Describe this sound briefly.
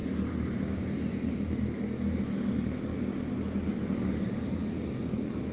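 Several quarter midget race cars' small single-cylinder engines running at speed as the cars lap the track together during a warm-up, a steady continuous drone.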